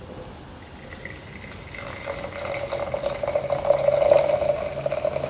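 Freshly boiled milk poured from a stainless steel jug into a glass mug. The pour starts about one and a half seconds in and grows louder as the glass fills.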